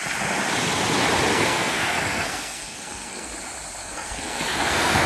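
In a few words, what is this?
ocean waves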